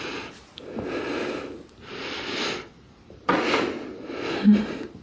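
Soft breathing close to the microphone, a breath about every second. There is a brief low hum about four and a half seconds in.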